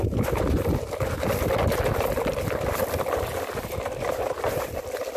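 Plastic toy dump truck dragged on a string over gravel, its wheels crunching and rattling over the small stones in a dense, continuous crackle.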